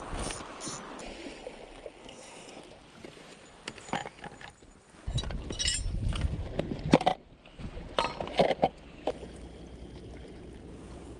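Spinning reel's drag clicking in the first second as the drag is loosened. Then come scattered clinks and knocks of camp gear being handled, over a steady low rumble that starts about five seconds in.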